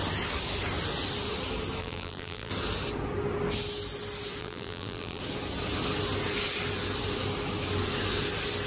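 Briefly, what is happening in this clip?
Compressed-air spray gun hissing steadily as it sprays clear coat onto motorcycle fuel tanks, with a faint steady hum beneath.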